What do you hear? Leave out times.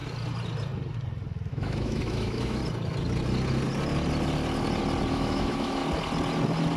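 Sand buggy engine running under power while driving over dunes.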